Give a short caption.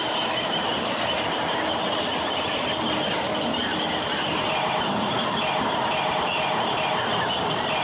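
Many short bird calls chattering over a steady outdoor hiss.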